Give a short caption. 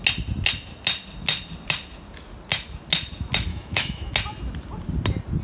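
Metal rod of a portable camp grill stand being driven into the ground, struck repeatedly on its top with the back of a hatchet.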